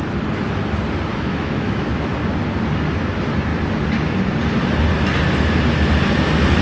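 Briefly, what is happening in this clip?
Surround field recording of road traffic: vehicles passing one after another, their noise swelling and fading.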